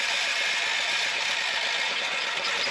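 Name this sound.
engine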